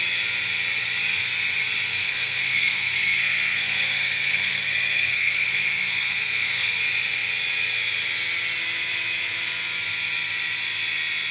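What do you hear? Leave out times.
Snowmobile's two-stroke engine running at trail-riding speed, a steady drone whose pitch drifts slightly with the throttle, over a steady hiss.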